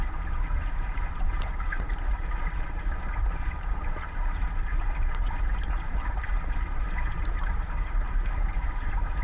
Vyzuonos, Lithuania, at the river and under the river
little waterfall at the river and the second part of recording is underwater recording of the same place